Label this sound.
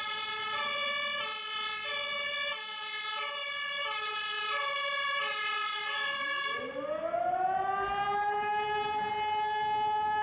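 siren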